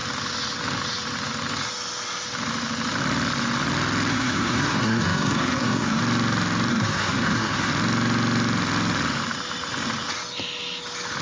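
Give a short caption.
Vacuum cleaner motor running with its hose drawing air through a LEGO inline-four vacuum engine, which runs with the clatter of its plastic pistons and valves. The drone shifts in pitch and dips briefly a few times.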